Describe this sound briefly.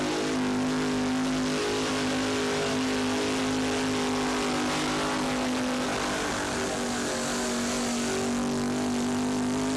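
Pulling truck's engine at full throttle during a pull.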